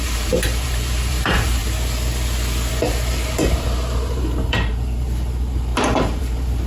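A spatula stirring and knocking against a nonstick skillet of sautéing vegetables over a faint sizzle, the sharpest knock about one and a half seconds in. Later a glass lid clinks onto the pan, and near the end the spatula is set down on a spoon rest with a couple of clacks.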